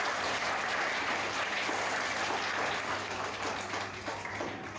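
An audience of schoolchildren applauding: dense, steady clapping that dies down a little toward the end.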